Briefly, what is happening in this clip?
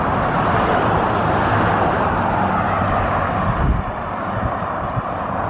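Road traffic noise.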